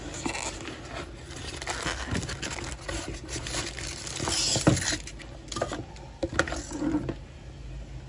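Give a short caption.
Clear plastic wrapping crinkling and rustling as a mini waffle maker is unpacked from its foam packing and cardboard box, with irregular clicks, knocks and scrapes as the appliance and its cord are handled.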